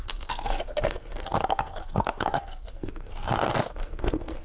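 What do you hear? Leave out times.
Hard ice being crunched and chewed in the mouth, picked up close by a clip-on microphone: a dense, irregular run of crisp crunches that goes on throughout.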